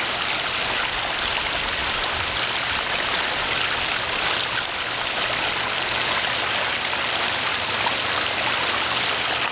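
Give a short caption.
Garden koi pond waterfall splashing, a steady even rush of falling water.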